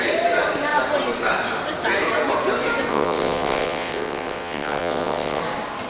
Soundscapes > Urban
People Chatting while waiting for the Train from Venice to Verona
People chatting at the Padova train station while waiting for the train
chatting, city, field-recording, people, platform, rail, railway, railway-station, station, street, train, train-station, urban, voices